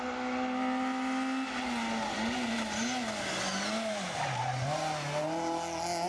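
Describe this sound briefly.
Rally car on a closed stage: the engine comes up the road, its note wavers and dips as it slows through a hairpin.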